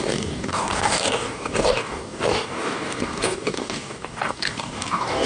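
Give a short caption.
Close-miked eating: irregular crisp crunching bites and chewing of crunchy food.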